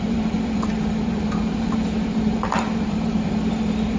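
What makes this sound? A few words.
machine hum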